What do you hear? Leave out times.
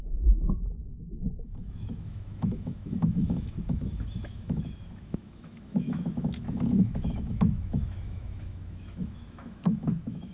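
Muffled splashing heard through an underwater camera as a fish is let go back into the lake.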